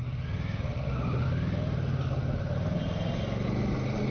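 Kawasaki Versys 650 parallel-twin motorcycle engine running at low speed, heard from the rider's seat. The engine note rises a little about a second in, then settles again.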